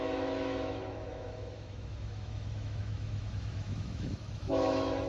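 Norfolk Southern diesel locomotive sounding its multi-note air horn: a long chord that cuts off about half a second in, then a short blast near the end, over the low rumble of the approaching freight train.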